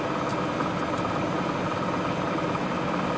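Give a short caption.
Small airplane's engine running steadily, heard from inside the cabin.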